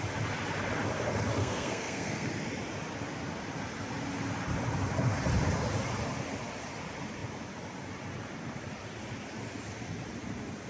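Street traffic: a steady wash of vehicles driving past on a busy city street, swelling as vehicles pass close about a second in and again around five to six seconds in.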